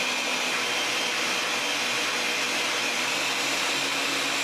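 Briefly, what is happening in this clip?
Countertop blender running at high speed, pureeing strawberries with sugar syrup into a smooth liquid. The motor sound is loud and steady.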